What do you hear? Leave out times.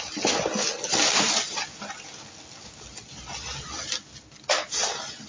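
Hands and a utensil working homemade biscuit-and-tempe fishing bait in a container: scattered knocks and clinks against the container.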